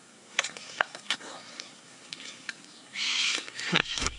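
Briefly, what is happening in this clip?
Glittery homemade slime being squished and stretched by hand: scattered sticky clicks and wet squelches.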